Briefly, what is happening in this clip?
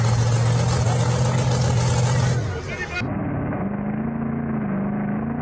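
Monster truck engine running, heard over several cuts.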